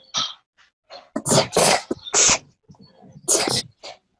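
Voices saying the letter sound /t/ as short, breathy, aspirated puffs, about six times in a row with pauses between, as each T is pointed to.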